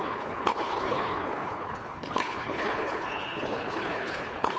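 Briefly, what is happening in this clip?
Tennis ball being hit with a racket.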